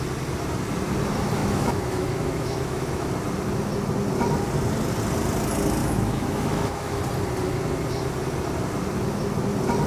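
Steady road traffic noise, with a low hum of vehicle engines.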